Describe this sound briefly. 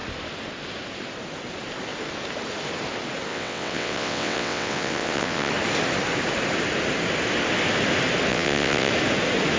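Ocean waves breaking and washing over a rocky, pebbly shore, a continuous rushing that swells and eases in slow surges.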